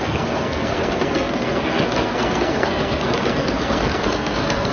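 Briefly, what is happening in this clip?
G-scale live-steam model train running past on the track: a steady rolling, rushing noise that swells a little as the cars pass close.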